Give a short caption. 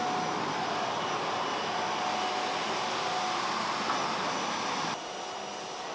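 Canister vacuum cleaner running with a steady hiss of suction and a motor whine.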